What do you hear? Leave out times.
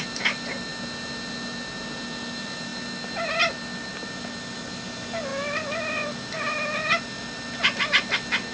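Domestic cat giving bark-like calls at a bird outside the window: several bouts of short, wavering calls mixed with quick runs of clicking chatter, with pauses between.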